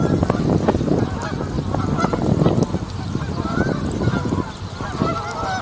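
Canada geese honking, many short overlapping calls in irregular succession, over a steady low rumble.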